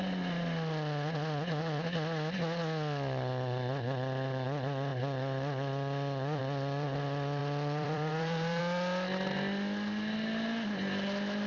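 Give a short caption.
Onboard sound of an Elan DP-02 prototype race car's Mazda four-cylinder engine at racing revs.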